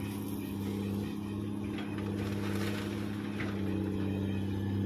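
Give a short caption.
Diesel engine of a Komatsu PC200 hydraulic excavator running while loading, its steady note swelling and easing repeatedly as the machine works.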